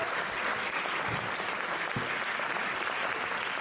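Theatre audience applauding: many hands clapping together in a steady, dense patter.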